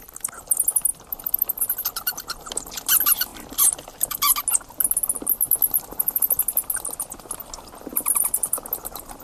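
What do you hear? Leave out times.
Bats calling.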